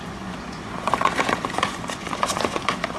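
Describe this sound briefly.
Hard plastic clicks and knocks as a 3.5-inch hard drive is wrenched out of a lay-flat SATA docking station's slot.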